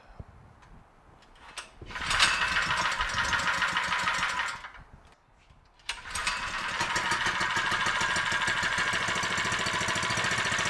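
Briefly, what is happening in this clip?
Brand-new Predator 79cc single-cylinder four-stroke engine being pull-started on its first run.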